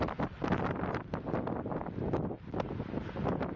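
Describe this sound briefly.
Strong wind buffeting the microphone in irregular gusts.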